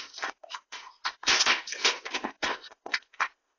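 Crinkling and rustling of clear plastic packaging handled by rubber-gloved hands, in irregular crackly bursts with small clicks, loudest about a second in.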